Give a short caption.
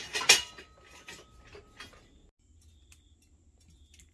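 The tail of a door slam.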